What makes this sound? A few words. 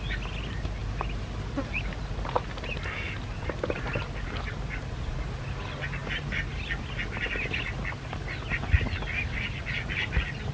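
duck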